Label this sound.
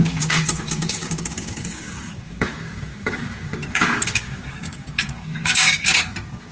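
kitten paws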